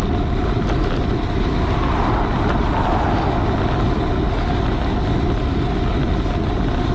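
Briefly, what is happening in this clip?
Steady wind rush and road noise from a bicycle ridden at racing speed, the wind buffeting the microphone.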